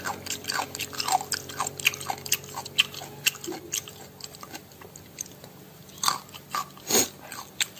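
A person chewing a mouthful of crunchy pounded morning-glory (water spinach) salad, a steady run of crisp crunches with a few louder ones near the end.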